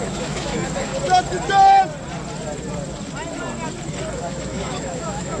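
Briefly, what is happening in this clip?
Indistinct chatter of many men's voices talking over one another.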